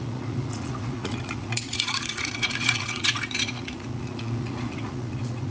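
Light clinks of ice and a metal straw against a glass mason jar as creamer is poured into iced coffee and stirred, busiest about two to four seconds in, over a steady low hum.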